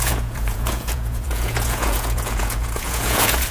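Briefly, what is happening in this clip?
A crinkly bag being rummaged through by hand, with irregular rustling and sharper crackles now and then.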